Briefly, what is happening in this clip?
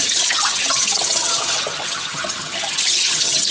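Kitchen tap running into a sink as steel bowls are rinsed under the stream, with occasional sharp clicks.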